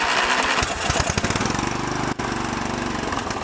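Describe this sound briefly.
15 hp Briggs & Stratton engine on a riding mower being cranked on its electric starter with the choke on, turning over in a steady rhythm without catching.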